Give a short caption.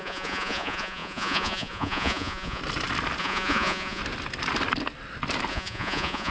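Mountain bike descending a rocky dirt trail at speed: tyres rolling and crunching over dirt and loose stones, with the bike rattling and knocking over the bumps throughout.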